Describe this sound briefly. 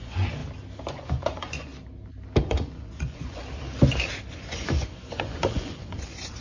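Groceries being unpacked from a cloth tote bag: fabric rustling, with a string of clicks and knocks as cartons and tubs are handled and set down.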